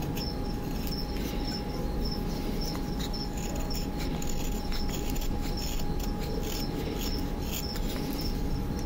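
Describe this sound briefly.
Small carving knife cutting and paring a small block of soft wood by hand, with a run of short, quiet slicing and scraping strokes. A cricket chirps steadily in the background.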